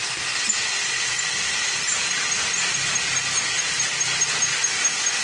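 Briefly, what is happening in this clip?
Pirn-winding machine for weft bobbins running at full speed, a steady mechanical whir.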